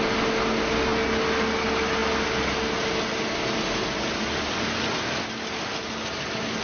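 Winery Archimedean separator ("coffin") running, its drum turning with a steady machine hum, while red wine just run off the fermenting skins gushes out of it into a steel hopper.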